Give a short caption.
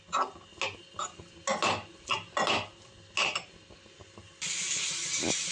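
A metal spatula knocking and scraping against a small pan while sliced onions and garlic are stirred in oil, about nine sharp, uneven clinks.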